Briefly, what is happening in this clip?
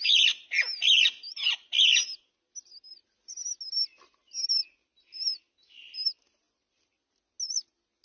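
Bird calls at a great myna nest during a feeding.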